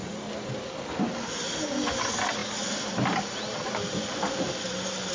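Busy dentist's office ambience: a steady hiss that grows stronger about one and a half seconds in, over a low hum, with scattered clicks and taps of instruments and activity.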